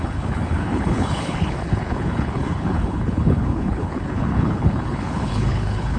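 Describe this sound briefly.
Steady road and engine noise from riding along a street, with a heavy low rumble.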